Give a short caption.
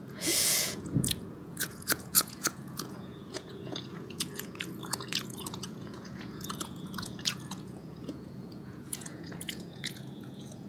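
Close-up crunching and chewing of raw young mango slices dipped in chili and salt, with many sharp crunchy bites.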